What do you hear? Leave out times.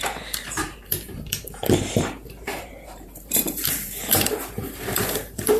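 Plastic LEGO bricks clicking and clattering as they are handled and pressed together, a stream of irregular sharp clicks with short quiet gaps.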